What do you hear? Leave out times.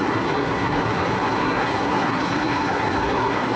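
South Bend 13-inch by 40-inch toolroom lathe running under power at one of its belt-drive spindle speeds: a steady mechanical whir with a faint whine.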